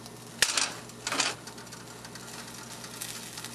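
Cookware being handled: a sharp clack about half a second in, then two short scraping rustles. After that comes a quieter stretch over a steady low hum, with no sizzling.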